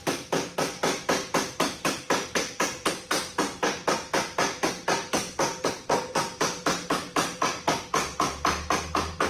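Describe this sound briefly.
A mallet tapping along the edge of 26-gauge galvanized sheet metal clamped over a board, folding the edge over into a hem. A few separate knocks come first.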